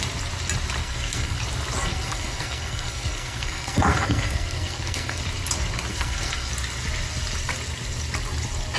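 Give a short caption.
Batter-coated chicken pieces deep-frying in hot oil in a wok.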